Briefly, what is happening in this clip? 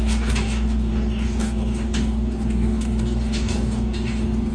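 Quail skin being peeled off the carcass by hand, feathers still attached: soft, irregular crackling and small ticks, with a few sharper clicks, over a steady low hum.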